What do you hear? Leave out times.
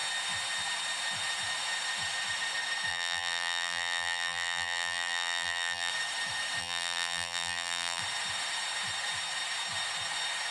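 Small DC cooling fans on a Peltier cooler's heatsink running steadily: a constant airy whir with a high, even whine over it.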